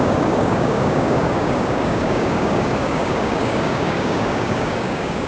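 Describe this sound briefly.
Ocean surf breaking and washing up a sandy beach: a continuous rushing wash that swells and eases as the waves come in.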